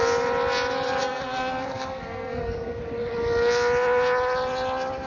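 Two race cars passing on the track one after the other with a steady engine note, the first just as the clip begins and the second about three and a half seconds in.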